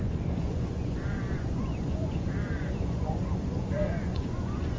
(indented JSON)
{
  "title": "Roskilde Fjord, Veddelev, Denmark - Wigeon calls on the fjord",
  "date": "2018-04-02 18:55:00",
  "description": "Wigeon (duck) calls and other birds on the fjord\nCris de canard siffleur ainsi que d’autres oiseaux sur le fjord",
  "latitude": "55.67",
  "longitude": "12.08",
  "altitude": "1",
  "timezone": "GMT+1"
}